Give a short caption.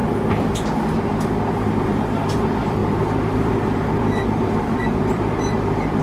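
Interior running noise of an early Toei 6300-series electric train with Hitachi GTO-VVVF drive: a steady rumble of wheels on rail.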